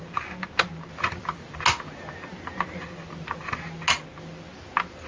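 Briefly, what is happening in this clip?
Irregular sharp plastic clicks as a hand works the front of a Westcott heavy-duty electric pencil sharpener, turning its multi-hole size dial, with the motor off.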